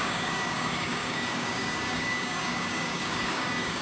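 An electric blower running steadily, a rush of air with a thin, steady high whine. A short click sounds right at the start.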